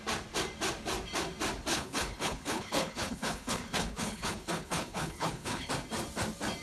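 Steam locomotive No. 40, a 2-8-0, working under steam with a steady, even chuff of exhaust beats, about five a second.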